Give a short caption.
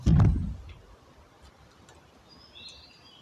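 Small birds chirping in the background.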